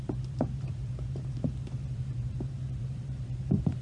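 Stiletto heels of Christian Louboutin Iriza pumps tapping on a hard floor as she steps: a few scattered faint clicks, with two louder heel strikes near the end. A steady low hum runs underneath.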